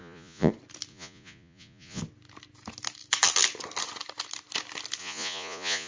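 Clear plastic bag crinkling around a stack of trading cards as it is handled and pulled back from them. There are a couple of soft knocks early, then a dense crackle from about halfway on.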